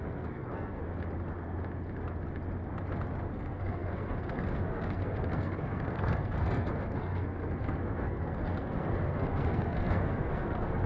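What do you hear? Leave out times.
Daihatsu Feroza 4x4 driving slowly over a dirt and grass track: a steady low engine drone under the rumble of tyres on the track. There are scattered knocks and rattles.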